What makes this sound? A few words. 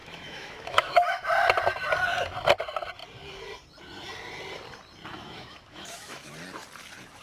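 rooster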